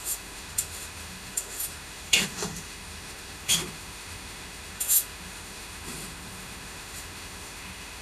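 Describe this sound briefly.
Chicken, noodles and bok choy sizzling faintly in a frying pan, with irregular sharp clicks and scrapes of a metal fork and spatula tossing the food against the pan.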